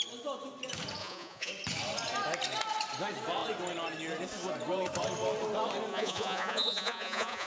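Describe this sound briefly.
Volleyball play in a school gym: players' and spectators' voices echoing in the hall, with ball strikes and thuds of players on the wooden court.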